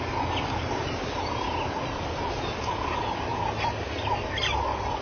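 A pack of African wild dogs twittering: many short, bird-like chirping calls in quick succession, with a steady low rumble underneath.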